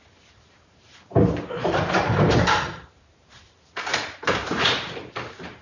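Handling noise as grooming tools are gathered: a sudden knock and scraping about one and a half seconds in, then a second burst of knocks and rattling about four seconds in.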